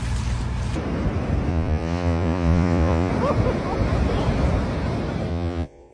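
After about a second of running water, waves breaking and washing up onto a sandy beach, with wind rumbling on the microphone. The surf cuts off suddenly near the end.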